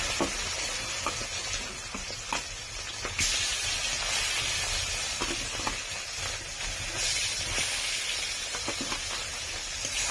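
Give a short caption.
Rohu fish pieces, rubbed with salt and turmeric, sizzling in very hot oil in a kadai, with scattered sharp pops and spits.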